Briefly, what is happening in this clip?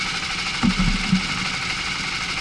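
Rental go-kart's small engine running steadily.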